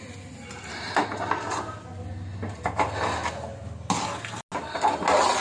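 Spoon scraping and knocking in a pan, stirring toasted sesame seeds into melted jaggery for til laddoos. The strokes are irregular, with a sharp knock about a second in and another near the end.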